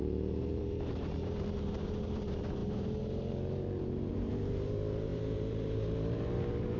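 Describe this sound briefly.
KTM 990 Super Duke's V-twin engine under hard riding.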